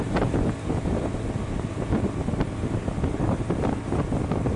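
Speedboat under way at speed: wind buffeting the microphone over the boat's engine and rushing water, with irregular knocks from the hull.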